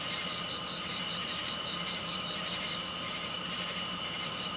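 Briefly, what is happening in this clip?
A steady drone of several held tones.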